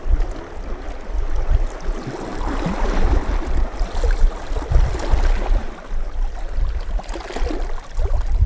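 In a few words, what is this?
sea waves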